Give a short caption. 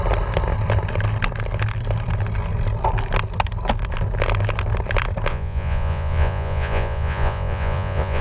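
Cyclocross bike rattling and clattering over rough ground, with constant small knocks and scrapes over a steady low rumble of wind buffeting the microphone.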